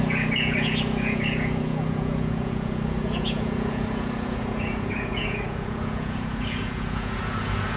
Hsiao Liouciou Island, Pingtung County - Birds singing
In the side of the road, Birds singing, Traffic Sound
Zoom H2n MS +XY
Pingtung County, Taiwan, 1 November, 10:53